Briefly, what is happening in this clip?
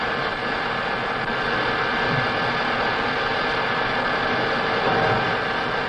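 Colchester centre lathe running steadily while cutting a screw thread, a steady high whine over an even mechanical hum.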